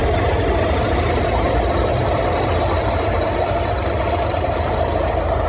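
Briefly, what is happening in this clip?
Network Rail test coaches rolling past, with a few sharp clicks of wheels over rail joints and a steady drone that slowly grows louder.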